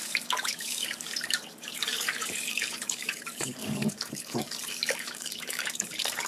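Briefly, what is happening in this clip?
Water poured in a steady stream onto raw pork steaks in a stainless-steel stockpot with a perforated strainer insert, splashing and filling the pot.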